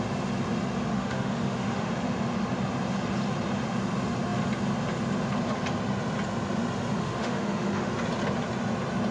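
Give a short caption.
Diesel engines of JCB 3DX backhoe loaders running steadily as the machines dig.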